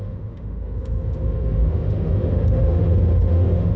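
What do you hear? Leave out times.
Car driving on a narrow, uneven asphalt road, heard from inside the cabin: a steady low engine and tyre rumble with a faint hum that rises and falls.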